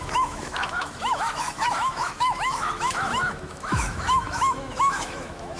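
Small dogs barking rapidly and aggressively on the leash, short high yappy barks at about three a second with a brief gap partway through. This is the reactive barking at people and other dogs that is put down to the dogs seeming fearful and poorly socialised. A brief low falling sound comes about four seconds in.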